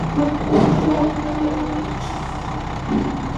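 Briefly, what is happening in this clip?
Motorhome engine running at low speed as the RV creeps forward on a railway flatcar.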